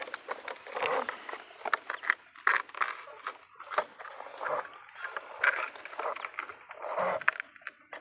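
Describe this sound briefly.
Plastic toy construction vehicles being handled on wet mud: scraping and rustling.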